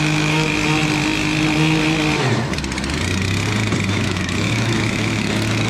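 Stihl 088 chainsaw's two-stroke engine running hard, driving a surface-drive propeller that churns and sprays the water in a water-filled boat hull. About two and a half seconds in, the engine note drops to a lower pitch and holds there.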